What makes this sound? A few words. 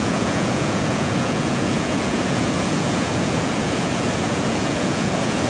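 ocean waves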